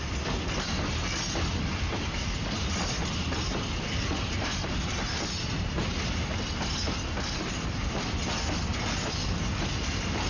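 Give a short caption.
Freight train of open-top gondola wagons rolling slowly past, a steady loud clatter and rumble of steel wheels. The wagons are taking the station's side route over track in poor condition, which makes the passage noisy.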